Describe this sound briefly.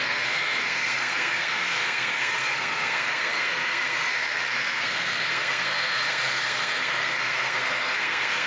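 ATR 72-500's twin Pratt & Whitney Canada PW127-series turboprop engines running at idle, both propellers turning, with the aircraft standing still.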